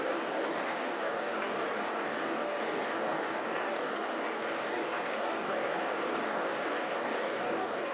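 Several small engines of a hand-built eight-engine helicopter running together, a steady loud drone with no change in speed.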